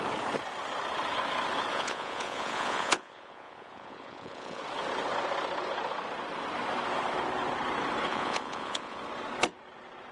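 Freightliner Cascadia semi truck's DD15 diesel pulling under acceleration, its sound swelling and then dropping off sharply, each time with a click, as the DT12 automated transmission shifts up, about two and a half seconds in and again near the end.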